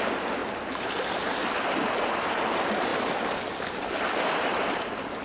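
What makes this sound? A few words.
waves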